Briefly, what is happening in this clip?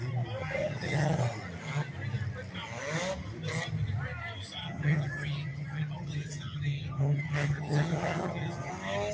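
Demolition derby car engines running and revving in the arena, under a constant layer of crowd voices.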